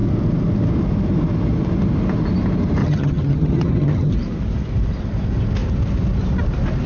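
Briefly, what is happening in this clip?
Steady low rumble of a jet airliner's cabin noise in flight, engines and airflow.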